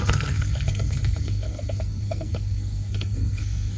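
Thick blended kiwi drink pouring from a blender jug into a glass: faint, with a scatter of small soft ticks and plops as the purée lands.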